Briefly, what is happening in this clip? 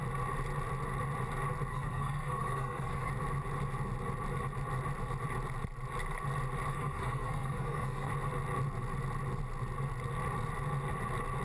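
Steady wind rush and road rumble picked up by a handlebar-mounted action camera on a road bike riding along a paved path, with an even low hum underneath.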